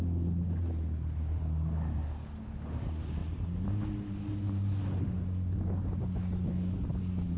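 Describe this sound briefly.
Jet ski engine running at low speed, its pitch stepping up and down several times as the throttle is worked, with water rushing past the hull and wind buffeting the microphone.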